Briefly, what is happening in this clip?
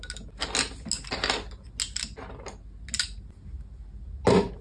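Desk handling sounds: sharp taps and knocks as objects such as pencils are set down on a hard desktop, a burst of paper rustling, and fainter rubbing of a paper tissue.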